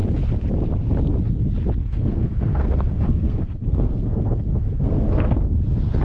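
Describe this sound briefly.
Wind buffeting the camera microphone of a skier descending a steep snow chute, mixed with the hiss and scrape of skis sliding over packed snow.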